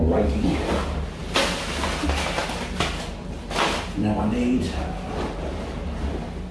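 Rustling and handling noise as items are moved about by hand, with sharp knocks about one and a half, two and a half and three and a half seconds in.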